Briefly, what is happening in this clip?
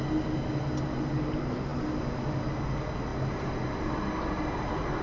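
Berlin U-Bahn train crossing the elevated track of the Oberbaum Bridge.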